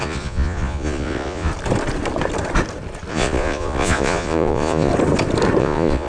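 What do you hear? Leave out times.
Kawasaki KLX 140G single-cylinder dirt bike going downhill on a rough trail: a low engine rumble, with repeated knocks and rattles from the bike over bumps. Wind buffets the microphone.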